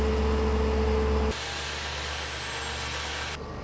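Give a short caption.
A woodworking power tool running steadily with a held hum.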